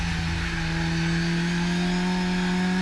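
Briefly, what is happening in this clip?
Race car engine heard from inside the cockpit, running hard on track.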